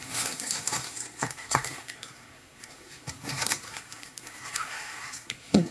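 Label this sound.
handling noise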